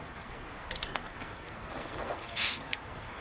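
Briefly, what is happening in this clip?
Bourbon poured from a glass bottle into a collapsible camp mug, with small drips and clinks.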